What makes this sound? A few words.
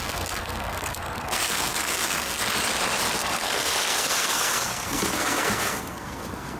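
packaging wrap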